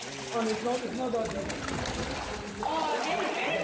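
Shallow stream water sloshing and splashing around people wading through it, with faint voices in the background.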